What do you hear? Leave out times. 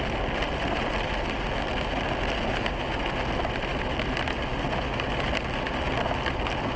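Steady in-cabin driving noise of a 2008 Ford Crown Victoria Police Interceptor on a wet road: tyres on wet pavement and the 4.6-litre V8 running, picked up by a windshield dashcam's microphone.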